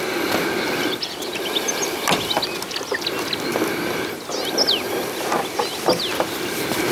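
Outdoor ambience with small birds chirping in short high calls over a steady background hiss, and one sharp knock about two seconds in.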